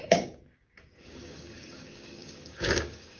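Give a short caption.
Teeth being brushed with a manual toothbrush at a bathroom sink, with a few stretches of running tap water and scrubbing, the last with a fast rhythmic texture, separated by sharp clicks and knocks.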